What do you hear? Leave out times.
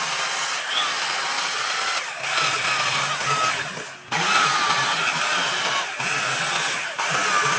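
Handheld power carving tool grinding into rosewood.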